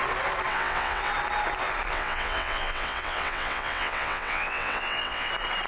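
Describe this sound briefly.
Audience applauding steadily, with a few cheering voices rising above the clapping.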